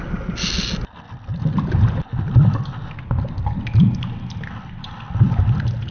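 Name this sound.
underwater camera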